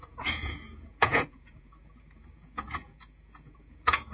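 A few separate clicks and knocks, the loudest about a second in and near the end, from the satellite receiver's sheet-metal case being handled and shifted on the workbench, over a low steady hum.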